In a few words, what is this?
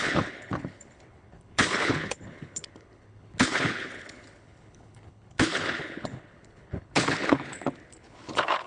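impact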